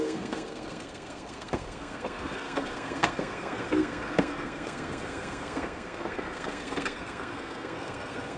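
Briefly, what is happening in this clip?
Heritage wooden passenger coaches rolling past close by: a steady rumble of steel wheels on the rails, with frequent irregular clicks and knocks as the trucks cross rail joints.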